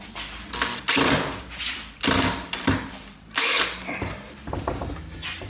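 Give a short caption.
Cordless drill/driver run in short trigger bursts, driving screws through washers into a honeycomb solid scooter tire.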